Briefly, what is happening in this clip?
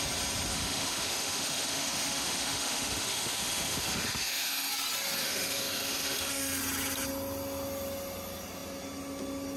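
Ford F-550 service truck's engine and hydraulic system running as the outrigger stabilizer leg and service crane are worked, a steady mechanical hum with a whine.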